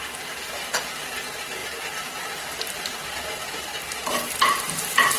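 Hot oil sizzling in a nonstick kadai as urad dal, mustard seeds and dried red chillies fry for a tempering, with a single crack about a second in. From about four seconds in a spatula scrapes and stirs the pan, about two strokes a second.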